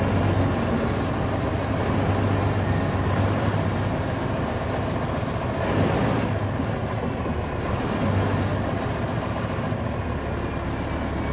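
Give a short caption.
Caterpillar C13 ACERT diesel engine of a 2009 NABI 40-SFW transit bus, heard from the rear seats inside the bus, running steadily.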